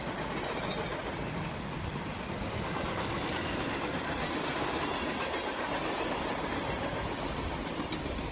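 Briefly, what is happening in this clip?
Freight train passing close by, a long string of tank cars rolling past with their steel wheels running on the rails.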